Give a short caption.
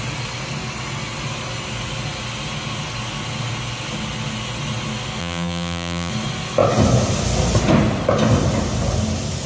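Niagara M-200 200-ton OBI air-clutch punch press running, its flywheel drive humming steadily.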